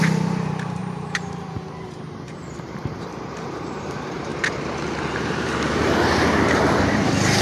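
Passing road traffic. An engine hum fades away just after the start, then a car approaches and passes close, its tyre and engine noise rising to a peak near the end.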